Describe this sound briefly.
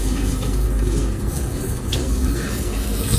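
Water spraying from a handheld sink sprayer onto bare feet and splashing into a ceramic washbasin, with hands rubbing the wet feet.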